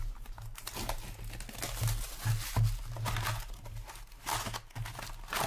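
Hockey card box being opened by hand: paper and cardboard packaging crinkling and tearing in irregular rustles, with a few sharper crackles as the inner flap is lifted and the stack of packs pulled out.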